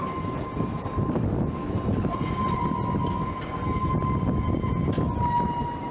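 Narrow-gauge steam train pulling away: a long, steady steam whistle blast over the rumble of the moving carriages. Whistle and rumble cut off suddenly near the end.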